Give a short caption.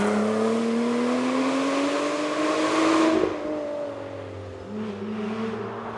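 Lotus Exige Sport 350's supercharged V6 accelerating hard on a tarmac rally stage.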